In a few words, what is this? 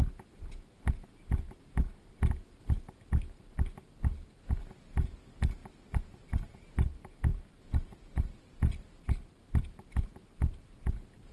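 footsteps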